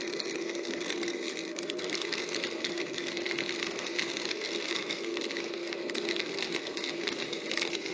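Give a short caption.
Electric arc welding with a small inverter welder on a steel tine mounting plate: a steady crackling sizzle of the arc over a steady hum.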